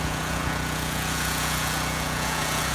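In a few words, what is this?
generator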